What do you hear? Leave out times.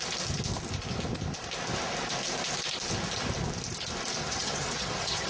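Hurricane rain pouring hard and splashing on the ground, a dense steady hiss driven by strong wind.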